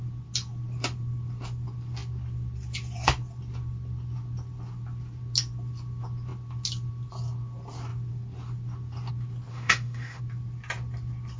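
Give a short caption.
Close-up mouth sounds of chewing juicy watermelon.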